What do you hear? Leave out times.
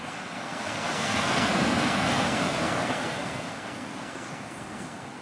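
Sea waves washing in and breaking on the shore, swelling and fading in three long rushes, with faint high chirps over them.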